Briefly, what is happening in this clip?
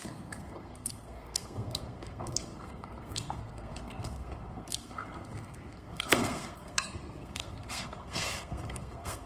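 Chopsticks tapping and scraping against a ceramic rice bowl as the last rice is scooped out. The taps come in long rapid runs of sharp clicks, with a few single knocks between.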